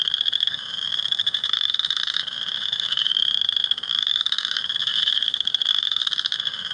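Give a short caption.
Chorus frogs calling loudly.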